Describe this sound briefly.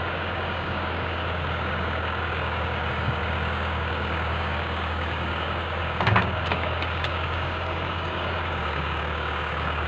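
Wheel excavator's diesel engine running steadily with a low hum.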